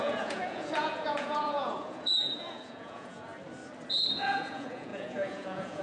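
Two short, high-pitched whistle blasts about two seconds apart, over voices from the crowd.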